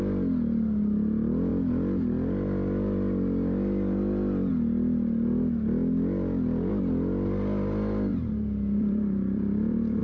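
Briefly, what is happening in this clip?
ATV engine running as it is ridden along a trail, the revs repeatedly rising and falling as the throttle is opened and eased off.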